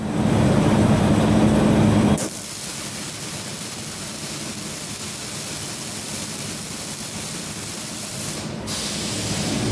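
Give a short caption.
Several welding arcs of an automatic cuplock scaffolding welding machine hissing and crackling together.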